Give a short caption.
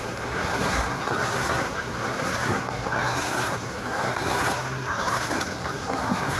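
River water rushing and splashing.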